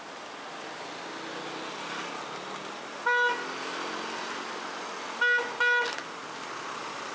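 Vehicle horn honking three times over steady street traffic: one short toot a little past three seconds in, then two quick toots about two seconds later.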